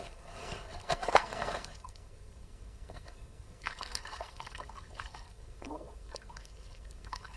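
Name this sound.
water splash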